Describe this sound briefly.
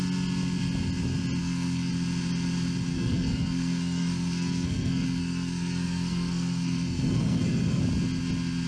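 Engine of an open-frame ultralight aircraft running at a steady cruise drone in flight.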